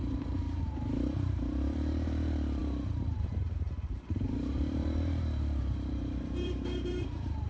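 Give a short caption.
Honda XR125 motorcycle's single-cylinder four-stroke engine running under load on a rough dirt track, its pitch rising and falling repeatedly as the throttle is worked.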